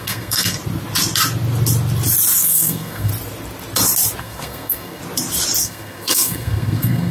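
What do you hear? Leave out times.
Metal ladle knocking and scraping against the side of an aluminium kadai while stirring a thick chicken curry: a series of sharp, irregular clanks.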